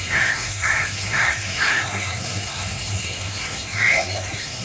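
A bird calling faintly, four short calls about half a second apart, then one more call about four seconds in.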